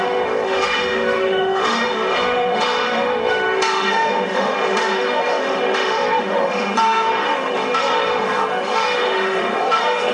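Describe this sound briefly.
Church bells pealing.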